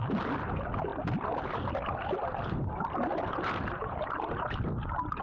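Water sloshing and splashing right at the microphone as a person swims. The sound is loud and continuous.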